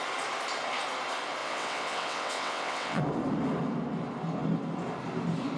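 Nature film soundtrack played through room speakers: a steady rushing noise, joined suddenly about two and a half seconds in by a deeper rumble.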